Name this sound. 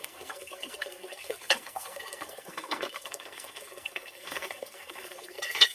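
rooster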